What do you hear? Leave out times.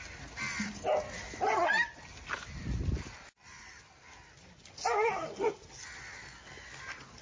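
Dog barking in short bursts.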